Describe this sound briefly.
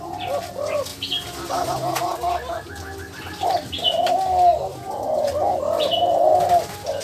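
Doves cooing over and over, several calls overlapping almost without a break, with short high chirps from small birds here and there.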